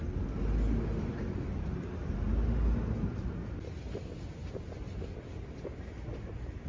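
City street ambience: road traffic running by, with two louder low rumbles about a half and two and a half seconds in.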